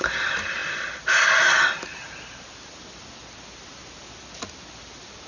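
A person sighs once, a breathy exhale about a second in, with a few soft clicks just before it.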